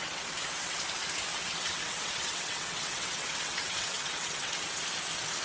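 Heavy rain pouring down steadily, a tropical downpour.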